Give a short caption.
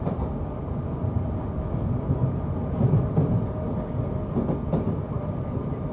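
Running sound of a Yokohama Municipal Subway 3000A subway car with Mitsubishi GTO-VVVF drive, heard on board in the tunnel: a steady rumble of wheels on rail with several held tones from the drive.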